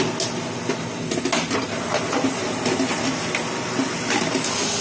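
HP LaserJet Pro M132 scanner carriage moving its scanning bar, driven by a substitute motor taken from an inkjet printer: a faint motor run with irregular clicks and ticks, the loudest about one and a half seconds in.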